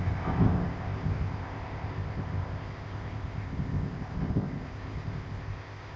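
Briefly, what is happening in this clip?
Light rail train running, heard from inside the passenger car.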